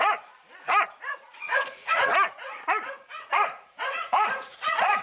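A dog barking over and over in short, high, rising-and-falling barks, a bit under two a second: protest barking at being left behind the gate as her owner goes out.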